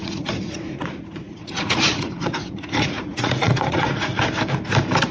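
Paper banknotes and cash envelopes being handled in a ring budget binder: soft paper rustling with scattered light clicks and taps.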